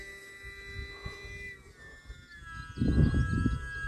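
Small electric RC plane's brushless motor and propeller whining overhead at a distance, as a steady pitched tone that drops in pitch about two seconds in as the throttle comes back. A louder low rumble cuts in about three seconds in.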